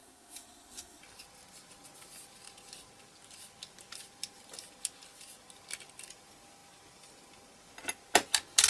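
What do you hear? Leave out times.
Precision screwdriver faintly ticking as it turns a small screw in the metal base of a diecast toy car. Later come a few louder bursts of clattering from small parts and tools being handled.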